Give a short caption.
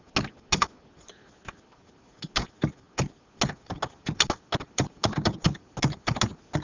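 Typing on a computer keyboard.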